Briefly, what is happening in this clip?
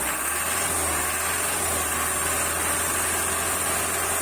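Isuzu diesel truck engine running at idle.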